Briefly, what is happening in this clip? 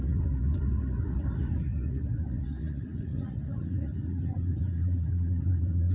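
Steady low rumble of engine and road noise heard from a moving vehicle.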